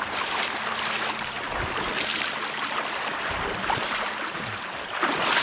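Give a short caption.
Shallow river running over rocks.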